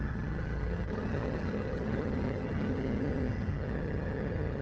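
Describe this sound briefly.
Honda CRF300 Rally's single-cylinder engine running under way on a gravel road.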